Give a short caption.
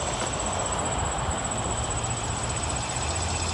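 Outdoor garden ambience of steady insect chirring.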